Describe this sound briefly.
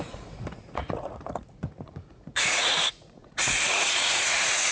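Air rushing out of a Tobin Sports inflatable boat's valves as they are popped open one after another. It comes as a series of hisses, each starting suddenly.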